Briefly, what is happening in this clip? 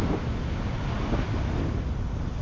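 Wind buffeting the microphone of a camera on a moving car, over a low road rumble.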